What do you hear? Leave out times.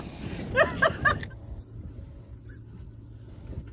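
Low, uneven rumble of wind across the microphone on an open boat.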